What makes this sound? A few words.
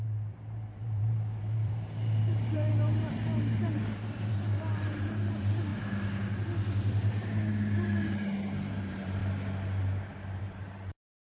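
train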